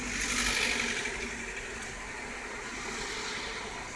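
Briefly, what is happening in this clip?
Black & Decker electric kettle with its lid on, its water at a full boil: a steady rumbling hiss that swells louder at times.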